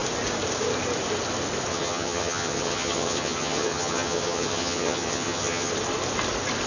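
Oil and butter sizzling steadily in a frying pan where garlic, green chillies and green onions are sautéing, as sliced red onions are tipped in.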